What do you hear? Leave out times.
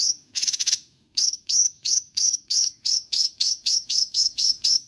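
Recorded songbird calls for tutoring caged songbirds: rows of sharp, high, rapidly repeated notes.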